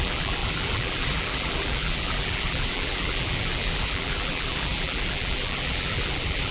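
Steady hiss of background noise with a low rumble underneath, even and unbroken.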